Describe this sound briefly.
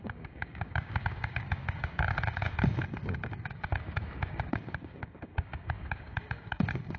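Fireworks display.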